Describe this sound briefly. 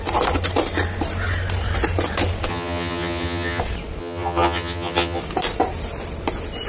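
Wooden spatula scraping and tapping against a steel kadai while stirring a crumbly maida and ghee mixture.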